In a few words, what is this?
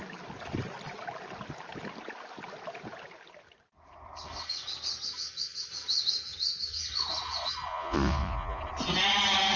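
lamb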